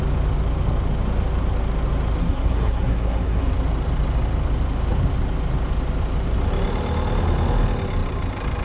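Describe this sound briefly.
Car driving through city streets: a steady low rumble of engine and road noise, with louder swells of passing traffic a few times.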